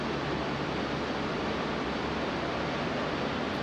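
Steady, even roar of industrial background noise filling the steel mill hall, with a faint low hum under it and no strokes or rhythm.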